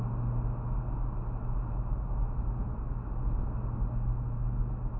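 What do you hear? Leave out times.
Steady road noise of a car driving at highway speed, heard from inside the cabin, with a low drone that swells several times.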